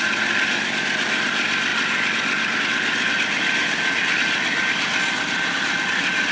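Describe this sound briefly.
GE Dash 9-44CW diesel-electric locomotives working under power, their 16-cylinder diesel engines running with a steady high-pitched whine over the engine noise.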